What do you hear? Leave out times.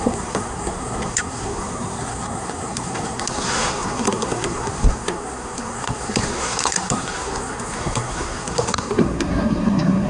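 Steady electric hum of a Minn Kota trolling motor, with scattered clicks and knocks of rod and reel handling on the kayak.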